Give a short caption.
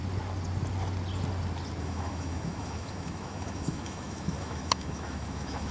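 Horses cantering on a sand arena.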